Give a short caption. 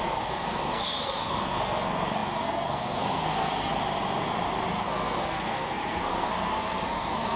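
Go-kart engines running around an indoor track, a steady din whose engine note rises and falls as the karts lap.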